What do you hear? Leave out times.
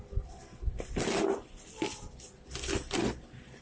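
Black plastic parcel wrapping being slit with a knife and pulled open by hand: a series of short, irregular rustling and ripping strokes.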